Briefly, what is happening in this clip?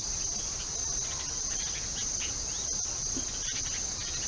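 Insects calling in one steady high-pitched drone.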